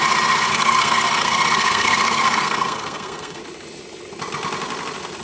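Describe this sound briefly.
Model traction engine's steam engine running on live steam at 50 psi.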